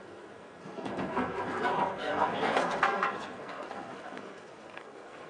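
OTIS traction elevator doors opening on arrival: a couple of seconds of sliding rattle and clatter, loudest from about a second and a half to three seconds in.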